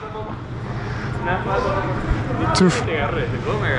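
Men's voices calling out during play, several at once and mostly distant, with one short shout of "two" near the end, over a steady low hum.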